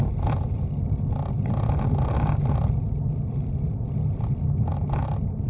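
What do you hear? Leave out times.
Car driving on a gravel road at about 25 mph, heard inside the cab: a steady low rumble of tyres and engine with frequent small crackles and ticks from the gravel.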